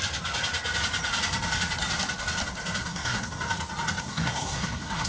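A Tinkerbell-class 7¼-inch gauge miniature steam locomotive running past with its passenger carriages: a steady low rumble with dense rapid clicking on top.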